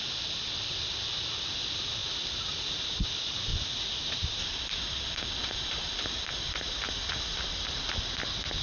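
TIG welding arc on 1.5 mm stainless steel at 60 amps, hissing steadily, with a scattering of sharp ticks in the second half. The hiss cuts off at the end as the arc is stopped.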